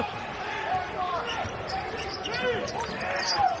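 Basketball game sound from courtside: a ball being dribbled up the court and sneakers squeaking in short pitched chirps on the hardwood floor, over steady arena crowd noise.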